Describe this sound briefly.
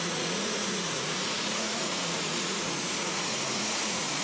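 Heavy Super Stock pulling tractor's turbocharged diesel engine at full throttle, hauling the weight-transfer sled down the track. The engine pitch surges and wavers.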